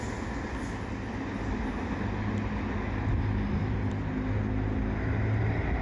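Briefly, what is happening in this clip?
Freight train cars rolling past on steel rails.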